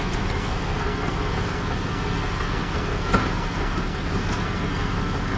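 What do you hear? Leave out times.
A vehicle engine running steadily at idle, with a few light clicks and knocks over it.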